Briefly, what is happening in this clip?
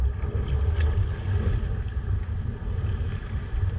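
Wind buffeting a GoPro's microphone on a sea kayak, a low fluctuating rumble, over the wash of water around the boat with a few faint splashes.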